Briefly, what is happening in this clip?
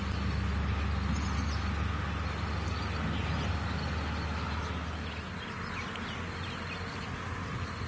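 Outdoor birds chirping.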